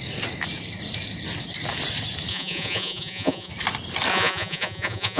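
Boer goats nibbling and crunching treats from a hand at a wire fence: scattered small crunches and clicks over a faint steady background, with one louder, brief crunching noise about four seconds in.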